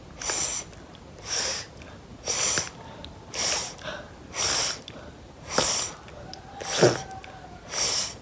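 A woman repeating a voiceless hissing consonant in an articulation drill: ten short hisses of breath forced through the teeth, about one a second, with no voice behind them.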